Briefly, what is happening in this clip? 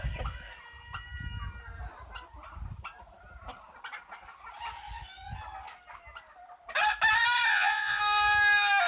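Chickens calling softly.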